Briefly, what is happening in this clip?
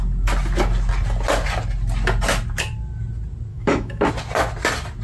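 Cardboard packaging and parts being handled as a horn kit is unpacked: a run of sharp clicks, knocks and rustles.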